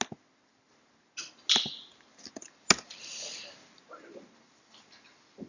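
A few scattered computer clicks from a mouse and keyboard, the sharpest about halfway through, with faint breathy murmur between them.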